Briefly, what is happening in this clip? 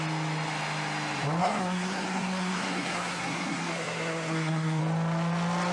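BMW 1M's N54 straight-six with a single-turbo conversion, revving and accelerating repeatedly, with a high turbo whistle climbing and dropping with the revs.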